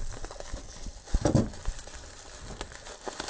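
Bubble wrap crinkling and rustling as it is handled and cut open with scissors, with a couple of sharper snaps, the loudest about a second in.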